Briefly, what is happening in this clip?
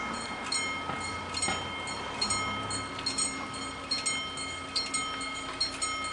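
Level-crossing warning bells ringing in a steady, rapid rhythm while the crossing closes for an approaching train.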